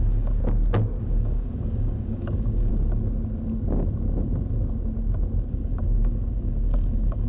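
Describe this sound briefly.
Steady low rumble of wind and road vibration picked up by a bicycle-mounted action camera as the bike climbs slowly, with a few sharp clicks and knocks scattered through it.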